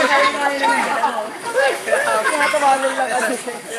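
People chattering, voices overlapping.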